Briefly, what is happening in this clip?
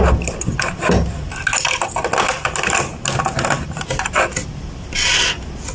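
Plastic toy parts of a Playmobil helicopter and its figures being handled: scattered clicks and taps as pieces are fitted and moved.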